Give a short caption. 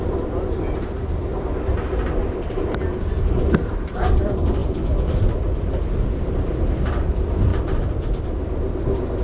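Amtrak passenger train heard from inside the coach, its wheels rumbling steadily on the rails.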